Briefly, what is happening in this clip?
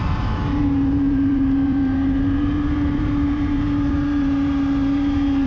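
Yamaha FZ6's inline-four engine heard from on the bike, running at high revs at highway speed over steady wind rush.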